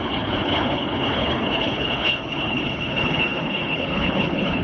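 Four turbofan jet engines of a Boeing E-3 Sentry AWACS plane flying past: a steady jet noise with a high whine on top that sinks slightly in pitch.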